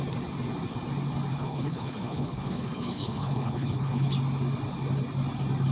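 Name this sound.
birds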